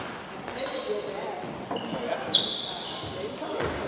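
Badminton rally in a reverberant gym: sharp smacks of rackets hitting the shuttlecock, one right at the start and more about a second and two and a half seconds in, with brief high shoe squeaks on the hardwood floor.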